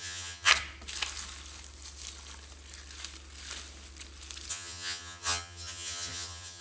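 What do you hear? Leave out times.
Clear slime being squished and mixed by hand with foam beads, floam and sprinkles in a glass bowl: sticky crackling and popping with sharp clicks.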